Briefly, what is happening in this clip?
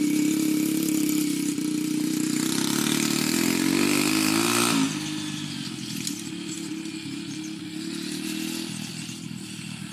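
Yamaha TT-R125 dirt bike's single-cylinder four-stroke engine, through a custom exhaust, revving up and down through the gears as the bike rides off across the field.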